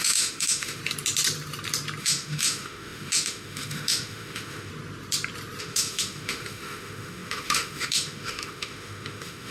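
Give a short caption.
Plastic model-kit parts and a clear plastic bottle being handled and fitted together: irregular light clicks and taps of hard plastic.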